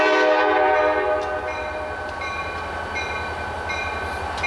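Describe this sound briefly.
Nathan K5LA five-chime air horn on an approaching diesel locomotive sounding the grade-crossing signal: long, long, short, long. After the horn the locomotive's engine rumble grows louder as it nears.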